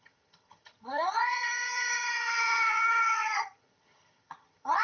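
Domestic cat caterwauling: about a second in comes a long, loud yowl that rises in pitch and then holds for over two seconds. A second yowl starts near the end. These are cats calling back and forth, one answering another cat's intermittent calls.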